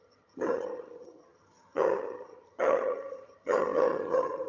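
German Shepherd dog barking: single barks about a second apart, then a quick run of three near the end.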